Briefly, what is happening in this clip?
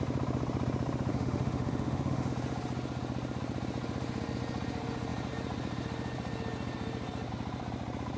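Homemade bandsaw mill running steadily while ripping teak boards: a constant machine hum under the hiss of the blade cutting wood.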